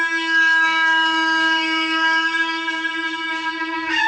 Centralna Postaja, Koroška cesta, Maribor - sonic fragment from performance Bič božji
Maribor, Slovenia